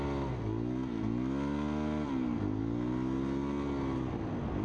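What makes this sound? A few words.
motorcycle engine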